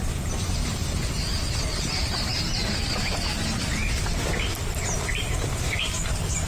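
Outdoor field ambience: small birds calling in short rising chirps, several in a row in the second half, with a thin high trill about one and a half seconds in, over a steady low rumble.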